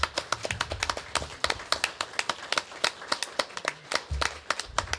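Applause from a small group: many separate hand claps, each heard distinctly, rather than a roar, with a few low thuds beneath.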